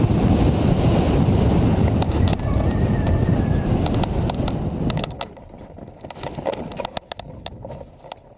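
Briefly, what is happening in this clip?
Wind rushing over a hang glider's camera microphone in flight, a dense low rumble.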